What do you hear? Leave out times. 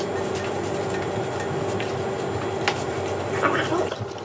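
Hands patting and pressing a raw ground-meat meatloaf mixture into shape.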